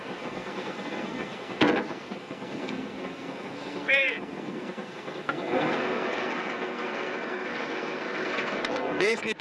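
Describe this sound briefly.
Subaru Impreza WRX STi rally car's turbocharged flat-four engine running at low speed, heard inside the stripped cabin with mechanical rattle and clatter.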